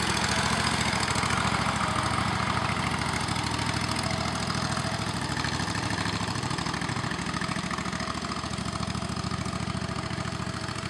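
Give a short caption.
25-horsepower Briggs & Stratton engine of a single-axle tractor running steadily, driving its hydraulic pump while the machine drives the hitched trailer around.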